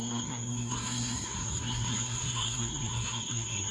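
Night insect chorus: a steady high-pitched trill of crickets, over a low steady hum.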